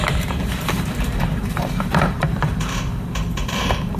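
Small sharp clicks and taps of metal tweezers and sticker paper being handled, as a logo sticker is peeled from its backing sheet, the loudest tap a little past two seconds in. A soft papery rustle follows near the end.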